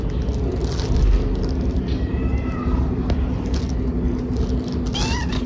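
Hungry kittens meowing for food: a faint, drawn-out meow midway and a short, louder meow near the end, over a steady low rumble.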